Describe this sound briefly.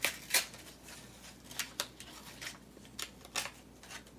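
A toy's cardboard-and-plastic packaging handled and pried open by hand, giving irregular sharp crackles and clicks.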